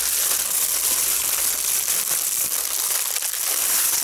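Thin clear plastic packaging bag crinkling and crackling continuously as it is squeezed and pulled at by hand in an effort to tear it open.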